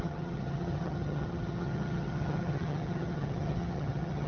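River cruise boat's engine running, a steady low drone with a constant hum above it.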